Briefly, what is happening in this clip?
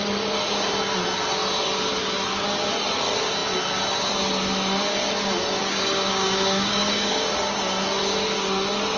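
Upright bagless vacuum cleaner running steadily while it is pushed over carpet: a constant motor hum with a thin high whine on top.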